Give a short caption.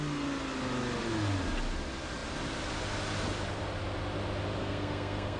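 Audi R8 V10 Plus's 5.2-litre V10 running on a rolling road through a factory Audi sports exhaust.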